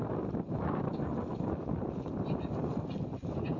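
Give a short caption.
Steady wind rushing over the microphone aboard a ship under way at sea, a dense rush with no clear engine beat.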